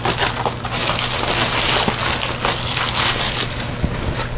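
Plastic shrink wrap crinkling and tearing as it is opened and peeled off a trading card booster box: a run of faint crackles that thins out near the end.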